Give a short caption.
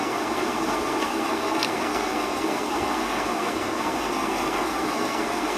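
A steady, even hum and hiss with no distinct events.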